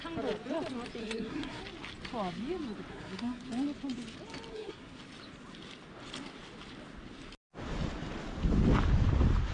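People's voices talking, with faint ticks behind them. After a sudden cut near the end, loud wind buffets the microphone.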